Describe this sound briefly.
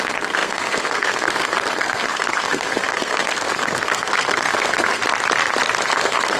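Audience applauding steadily, with a few voices calling out over the clapping a couple of times.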